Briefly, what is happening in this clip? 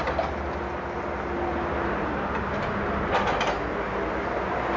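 Backhoe loader working: its diesel engine runs steadily under load, with irregular sharp clanks and knocks as the front bucket scrapes soil and breaks up concrete kerb stones.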